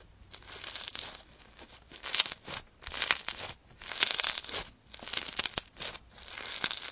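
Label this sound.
slime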